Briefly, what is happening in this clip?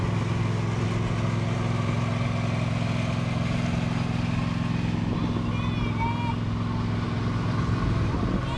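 Engines of slow-moving parade vehicles running at low, steady revs.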